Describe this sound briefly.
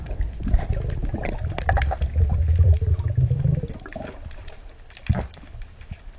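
Underwater gurgling and bubbling of water against a GoPro housing, with scattered knocks.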